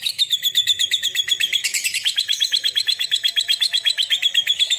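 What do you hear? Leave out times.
Lovebird giving a long, unbroken 'ngekek' chatter.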